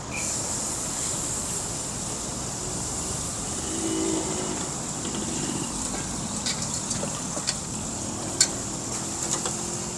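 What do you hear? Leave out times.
Mee goreng frying in a wok.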